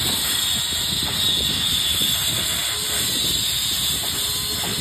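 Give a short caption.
Handheld angle grinder cutting a chase into a brick wall for electrical wiring. Its high motor whine sags in pitch as the disc bites into the brick and climbs back when the load eases, several times, over a steady grinding noise from the cut.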